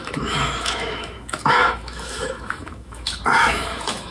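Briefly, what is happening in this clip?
Close chewing and mouth sounds of people eating spicy sauced chicken wings.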